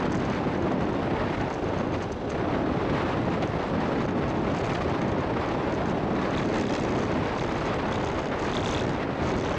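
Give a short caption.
Wind rushing over the microphone, a steady loud buffeting from the speed of a downhill bicycle ride.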